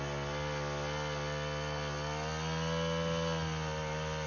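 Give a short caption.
Small engine of a gas-powered water pump running steadily. Its pitch wavers up and down.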